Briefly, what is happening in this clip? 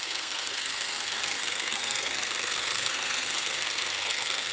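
Homemade twin-cylinder engine and motor rig running, a steady high whir with a light rattle.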